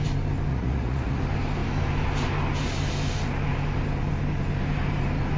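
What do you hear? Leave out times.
MAN NL202 CNG city bus running with a steady engine hum.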